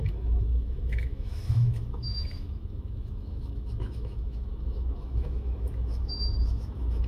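Plastic opening pick sliding and scraping along the edge of a Google Pixel 4 XL's glass back cover, cutting through heat-softened adhesive: faint scratching and light ticks over a low rumble, with two brief high squeaks about four seconds apart.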